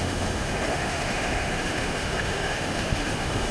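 Steady underwater noise picked up by a camera in its waterproof housing: a low rumble with hiss over it, and one sharp click about three seconds in.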